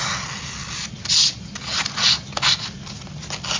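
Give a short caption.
Sandpaper rubbing over a 3D-printed claw coated in dried texture paste.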